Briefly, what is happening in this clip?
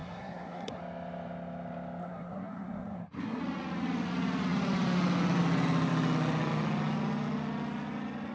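Giant-scale RC Hawker Tempest's Moki 250 cc radial engine in flight, making four fly-by passes.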